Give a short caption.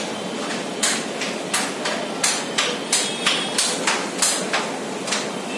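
Steady hiss of rain.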